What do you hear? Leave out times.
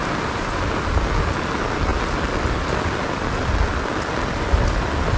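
Heavy rain pouring steadily onto a rice paddy and flooded field.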